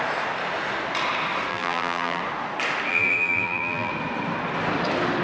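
Ice hockey play in an arena: a steady din of skates scraping the ice, with sharp clacks of sticks and puck and a loud crack about three seconds in. Right after it, a high whistle is held for about a second and a half, a referee stopping play as the goalie covers the puck.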